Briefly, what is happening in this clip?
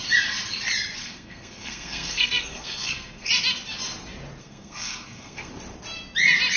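Cockatiels calling in an aviary: a string of short, irregular squawks and chirps.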